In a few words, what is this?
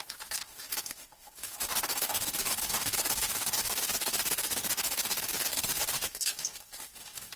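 hand saw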